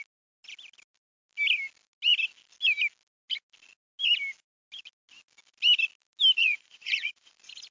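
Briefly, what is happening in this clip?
Wild birds calling.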